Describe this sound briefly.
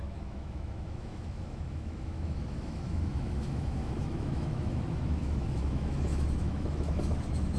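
Caterpillar C13 diesel engine of a NABI 40-SFW transit bus, heard from a rear seat inside the bus, running with a deep, steady rumble.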